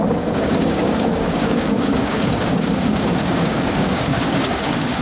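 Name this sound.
rain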